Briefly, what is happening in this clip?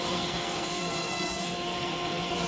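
Power saws cutting sheet panels: a table saw runs steadily as a panel is ripped.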